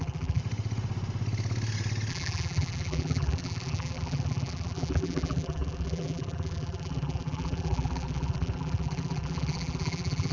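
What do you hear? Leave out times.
Engine of a homemade rat rod go-kart running steadily as it drives slowly, at about 10 mph or less.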